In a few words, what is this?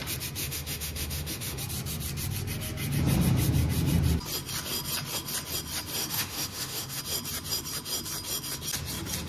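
sandpaper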